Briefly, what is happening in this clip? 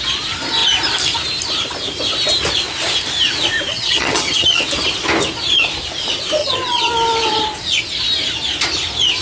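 A small flock of Japanese Hagoromo budgerigars chattering in a continuous stream of quick, high chirps and warbles, fairly faint.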